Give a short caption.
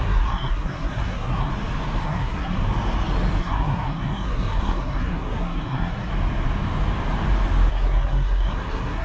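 Genesis G70 Shooting Brake's 2.0-litre turbocharged four-cylinder and tyres heard from the cabin while driving: a steady low rumble.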